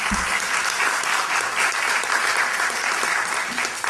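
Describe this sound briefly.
Audience applauding.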